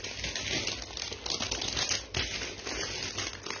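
Crinkling and rustling of a white handbag being handled and turned over, with many small, irregular clicks.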